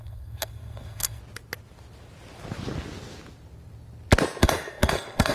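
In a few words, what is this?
revolver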